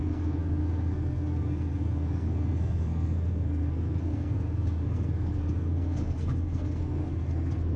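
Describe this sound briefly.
New Holland tractor engine running steadily under load, heard from inside the cab while crossing rough pasture.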